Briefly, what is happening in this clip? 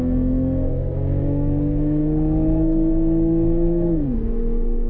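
A Toyota GR Supra's 3.0-litre turbocharged inline-six accelerating hard on track.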